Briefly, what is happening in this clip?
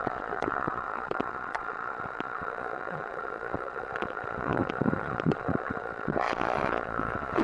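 Underwater noise picked up by a submerged camera.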